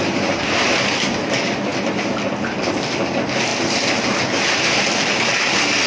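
Rustling and shuffling of clothes and packaging being rummaged through by hand, louder about a second in and again near the end.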